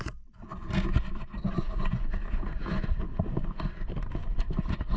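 Close, irregular rustling, crackling and scraping, many small clicks running together, with a short lull about half a second in.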